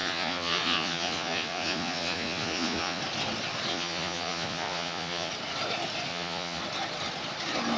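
Small engines of self-propelled crop reapers running steadily as the machines drive and turn.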